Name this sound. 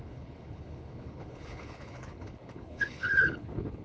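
car engine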